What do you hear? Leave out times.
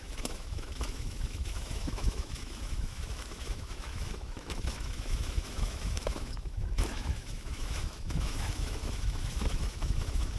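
Mountain bike riding down a dirt trail covered in fallen leaves: wind buffeting the microphone over tyres rolling on leaves and dirt, with the bike rattling and knocking over bumps.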